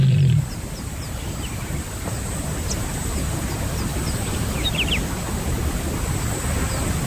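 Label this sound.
lion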